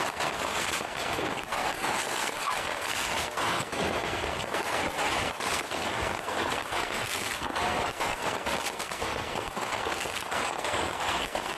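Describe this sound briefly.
Fireworks going off in a dense, unbroken run of many overlapping bangs and crackles.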